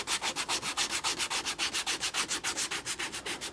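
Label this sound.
sandpaper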